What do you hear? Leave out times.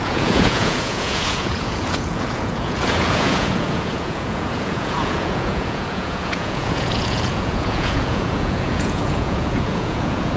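Small surf waves washing up and sliding back over sand right at the microphone: a continuous wash with louder surges.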